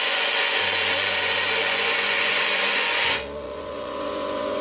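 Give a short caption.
Bench grinder wheel grinding a high-speed steel twist drill held in a tool holder, forming the cutting faces of an internal groove lathe tool. The grind comes in two stretches.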